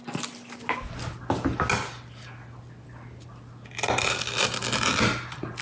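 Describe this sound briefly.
Crisp sheets of toasted nori crackling and tearing as they are folded by hand, with a chef's knife cutting through them and knocking on a bamboo cutting board.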